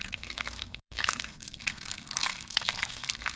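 Whipped cream being piped and spread onto a cake, heard as a dense run of small crackles and crunches. A brief break comes about half a second in.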